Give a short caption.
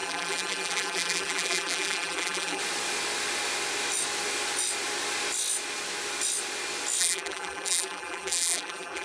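Surface grinder running, its abrasive wheel grinding an Acme thread tool bit held in a tool-grinding fixture: a steady hum with a high grinding hiss.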